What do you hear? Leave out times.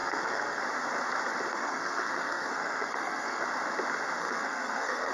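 Rain falling steadily: an even hiss with a few small ticks of drops scattered through it.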